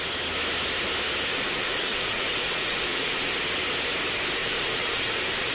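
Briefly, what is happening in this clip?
Racing go-kart engine running steadily at speed, heard from a camera mounted on the kart: loud and overdriven throughout, with no pauses.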